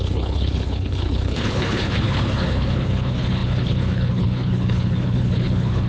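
Austin-Healey 3000's straight-six engine idling. About one and a half seconds in, the sound switches to a Triumph Spitfire's four-cylinder engine idling steadily.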